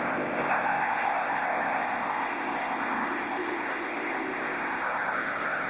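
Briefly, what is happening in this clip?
Tractor engine running under load, driving a JF Z200 willow harvester that cuts and chips energy-willow stems and blows the chips into a trailer.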